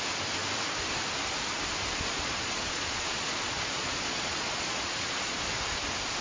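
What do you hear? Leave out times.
Waterfall pouring steadily over a rock face into a pool, an even rushing noise.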